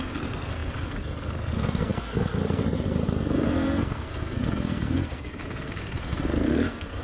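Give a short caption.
Two-stroke Husqvarna dirt bike engine running under riding, its revs rising and falling again and again as the throttle is opened and rolled off.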